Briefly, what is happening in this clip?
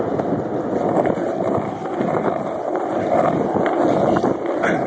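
Skateboard wheels rolling fast over asphalt, a steady rolling noise with a few sharp clacks from bumps and cracks in the pavement. The board is coasting with no braking, left to slow down on its own.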